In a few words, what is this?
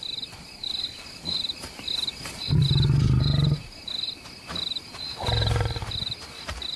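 lion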